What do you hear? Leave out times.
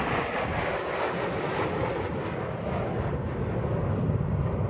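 Jet engines of a six-jet fighter formation flying past low over the airfield: a loud, steady rushing noise.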